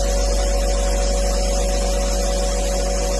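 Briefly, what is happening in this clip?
CNC lathe running and turning a metal bar.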